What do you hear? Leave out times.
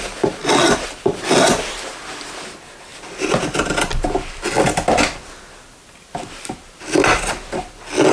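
A hook knife cutting across the grain of green maple as the bowl of a spoon is hollowed.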